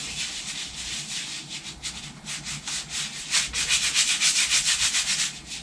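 Gloved hands rubbing and smoothing over a hardening cast sock on a foot, in quick repeated strokes that grow louder for a couple of seconds past the middle.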